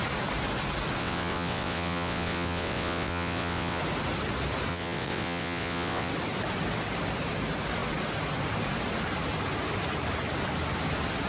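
Steady rushing of creek water, an even hiss with no pauses.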